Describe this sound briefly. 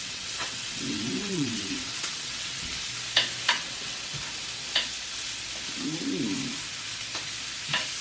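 Close-miked eating of a crunchy hard taco shell: a few sharp crunches and chewing over a steady hiss.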